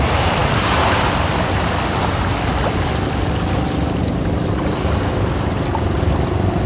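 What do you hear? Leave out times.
Steady outdoor ambience of wind and water noise, with a faint steady hum underneath.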